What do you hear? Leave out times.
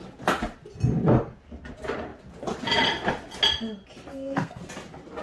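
Cardboard box and paper packaging being handled and opened: rustling, scraping and knocking.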